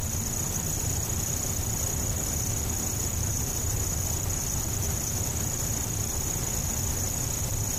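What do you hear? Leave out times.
Steady background noise: a low rumble with a constant high-pitched whine over it, unchanging throughout, with no distinct events.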